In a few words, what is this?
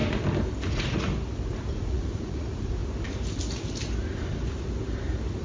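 sticky candy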